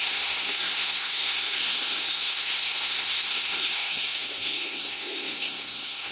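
Chopped tomatoes sizzling and hissing loudly as they hit hot oil in a kadai, throwing up a burst of steam. The sizzle starts suddenly and stays steady, easing a little about four seconds in as the tomatoes are stirred.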